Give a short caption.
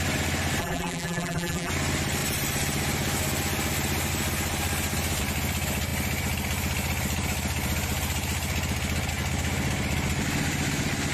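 Band sawmill running steadily, its vertical blade cutting lengthwise through a large hardwood log, with a steady machine hum under the noise of the cut.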